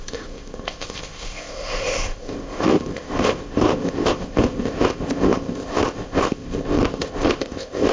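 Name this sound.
ice crunching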